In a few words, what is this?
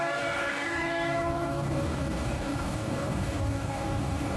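freight train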